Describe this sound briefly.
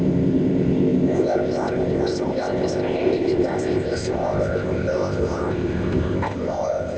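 A pack of 500 cc kart cross buggies racing on a dirt track. Several engines run at once, revving up and down as the cars accelerate and brake through the corners.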